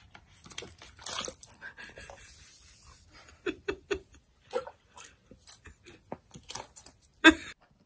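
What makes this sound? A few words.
duck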